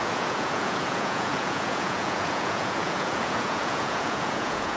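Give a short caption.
Shallow rocky mountain stream rushing steadily over stones.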